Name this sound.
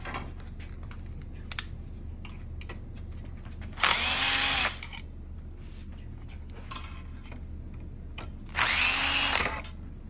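power driver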